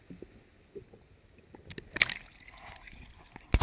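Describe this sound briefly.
Camera plunged into the sea.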